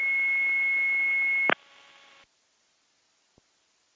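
A steady, high-pitched single tone in the aircraft radio audio, heard right after the automated weather broadcast, cuts off with a click after under two seconds. A faint hum lingers briefly before the audio goes silent.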